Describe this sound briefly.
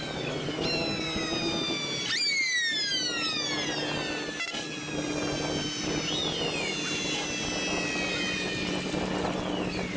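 Parade fire engine sirens wailing, several overlapping high pitched tones gliding down in pitch over a steady engine hum.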